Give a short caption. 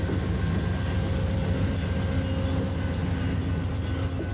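Amtrak passenger train rolling slowly past, its cars moving over the rails while the diesel engines of its GE P42DC Genesis locomotives run with a steady low hum.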